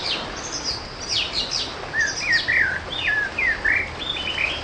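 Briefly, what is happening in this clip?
Birds chirping: many short, overlapping calls.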